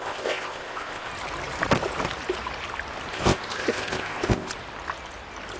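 Shallow river water splashing and trickling around a wading brown bear's legs, with a few sharper splashes.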